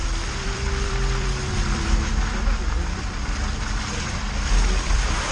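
Suzuki off-roader's engine running steadily at low speed, its pitch shifting slightly a couple of times, under a constant rush of tyres working through mud and slush.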